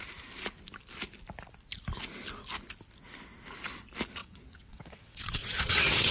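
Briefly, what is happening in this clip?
A person biting into watermelon.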